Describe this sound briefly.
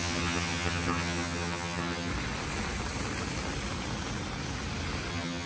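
Steady rain falling on a city street, an even hiss, mixed with the noise of traffic.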